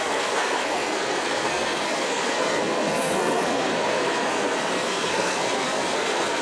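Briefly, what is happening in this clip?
Freight train cars rolling past at close range.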